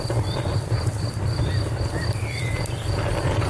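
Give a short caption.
Wood campfire crackling and popping under a low steady rumble.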